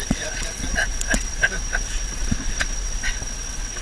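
Scattered light knocks and scrapes of movement on the rock, with wind rumbling on the microphone and a steady faint high whine.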